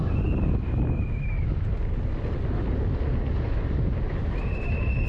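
Wind buffeting the microphone during a downhill mountain bike race run, a steady low rumble. A high, steady squeal cuts in twice, for about a second and a half near the start and again near the end.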